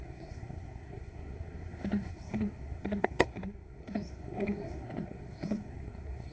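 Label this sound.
insects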